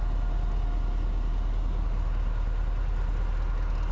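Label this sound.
diesel locomotive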